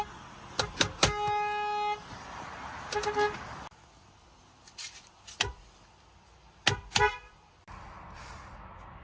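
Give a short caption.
Car horns from many different cars honked one after another, each pressed from the driver's seat. Most are short single or double taps.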